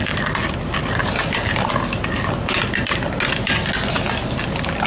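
Metal spoon stirring milk in a glass bowl, clinking irregularly against the glass, with a cluster of clinks about three seconds in.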